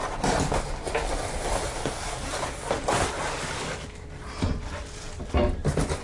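A flat cardboard box being torn open and handled: cardboard scraping and flexing and plastic packing rustling, with a few sharp knocks, the loudest near the end.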